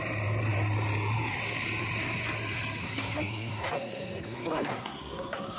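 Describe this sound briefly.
Diesel engines of a JCB 3DX backhoe loader and a tractor running steadily.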